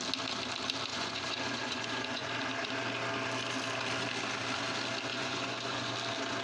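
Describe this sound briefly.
Motor-driven meat grinder running steadily with a constant hum while candies are fed in and ground into crumbs.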